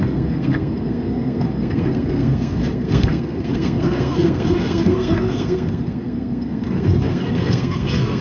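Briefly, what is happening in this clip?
Mini excavator's diesel engine running steadily under load, heard from the cab, with scattered clanks and rattles of the bucket and stones as it digs and swings.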